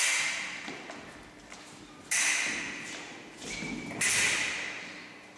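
Three sharp, loud strikes from a foil fencing exchange, about two seconds apart, each ringing out with a long echo in a large hall.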